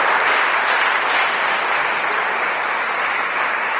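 Audience applauding, a dense steady clapping that slowly fades.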